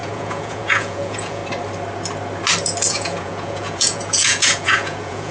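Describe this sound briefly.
Sharp clicks and small scraping ticks of a replacement ULA chip being handled and pressed into its socket on an Oric computer's circuit board.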